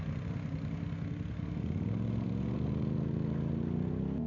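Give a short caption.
ATV engines running and revving as the quads churn through deep mud.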